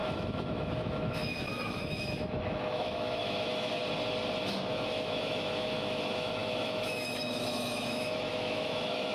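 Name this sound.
band saw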